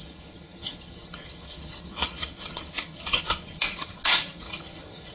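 Small plastic clicks and knocks as a circuit board is pressed into the plastic housing of an Opel Zafira clock and temperature display, with one louder snap a little over three and a half seconds in as it seats in its guide groove.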